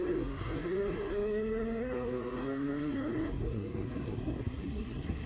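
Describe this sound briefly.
Sport motorcycle engine heard from on board.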